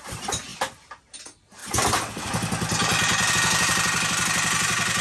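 Small gas pressure-washer engine, rebuilt as a mud-motor drive, being started: a few short knocks, then it catches about two seconds in with a loud burst and settles into steady running, spinning a boat propeller on a long shaft.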